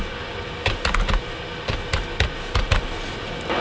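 Typing on a computer keyboard: a run of short, irregular key clicks as a numeric IP address is entered.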